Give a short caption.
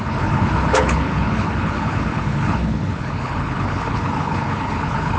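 Inside the cab of an intercity bus pulling away.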